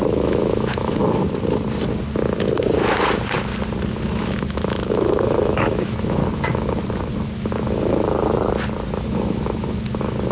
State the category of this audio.
Soundscapes > Other